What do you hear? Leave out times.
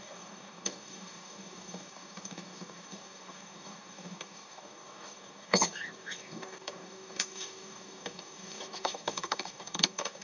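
Pancake batter and butter sizzling in a non-stick frying pan: faint, irregular crackles and small pops, with a spatula scraping and tapping against the pan.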